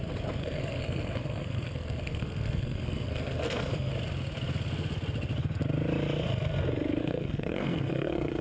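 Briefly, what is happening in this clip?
Dirt bike engine running at low revs on a rough downhill dirt trail, with wind rushing over the helmet-mounted microphone at times and the bike clattering and scraping over ruts and brush.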